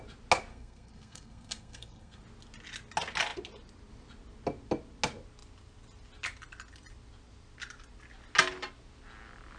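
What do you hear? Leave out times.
Eggs tapped and cracked against small glass mason jars and the jars handled on the counter: irregular sharp clicks and glassy clinks, some in quick pairs.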